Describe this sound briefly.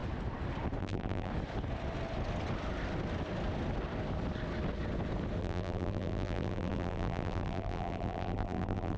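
Go-kart engine running at racing speed, largely covered by steady wind buffeting on the onboard microphone.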